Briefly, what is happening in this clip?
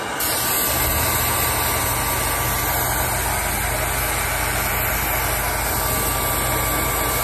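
Handheld electric heat gun blowing steadily, drying freshly airbrushed matte finisher on the leather.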